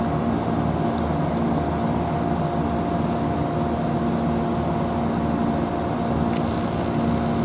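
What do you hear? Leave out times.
Steady low mechanical hum with a constant tone, like a motor running at an even speed.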